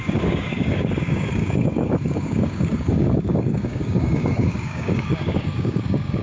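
A vehicle's engine running on the move, under a loud, uneven low rumble.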